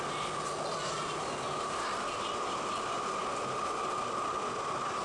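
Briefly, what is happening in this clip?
Interior running noise of an MTR SP1900 electric multiple-unit train under way in a tunnel: a steady rumble with a high whine held throughout.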